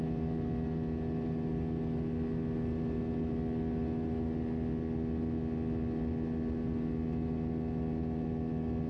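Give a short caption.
Cabin noise of an Airbus A320-232 in its climb after takeoff, heard from a seat beside the wing. Its IAE V2500 turbofan engines make a loud, steady drone with several steady hums over a rush of air.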